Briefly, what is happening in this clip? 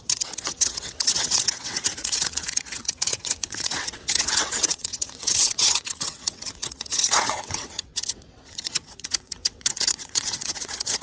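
Aluminium foil wrapper of a Lotte chocolate bar being peeled and torn open by hand.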